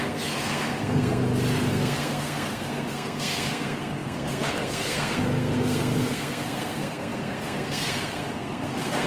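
Automatic pouch packing machine with a 10-head multi-head weigher running: a steady loud mechanical din. A low hum about a second long comes back roughly every four seconds, one cycle for each pouch, with short hissing surges in between.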